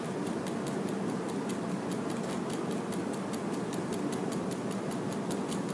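Sling psychrometer being whirled on its handle, giving a faint, even ticking of about six clicks a second.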